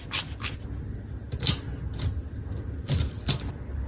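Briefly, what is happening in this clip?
Hand assembly of a 3D-printed plastic mechanism. There are light handling clicks.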